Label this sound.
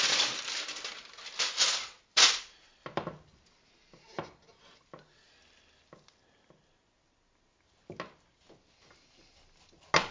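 aluminium foil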